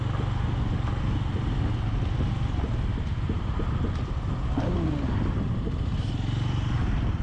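Motorcycle engine running while the bike is ridden, with a falling tone about four and a half seconds in and a few light knocks.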